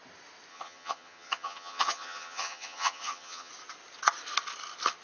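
Light, irregular clicks and scrapes of a small pick tool and fingers working against an oil filter cap, prying the old O-ring off its groove.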